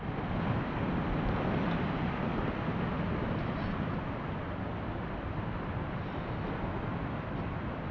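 Steady rushing of running water from a mountain stream, an even unbroken noise that starts abruptly just after the beginning.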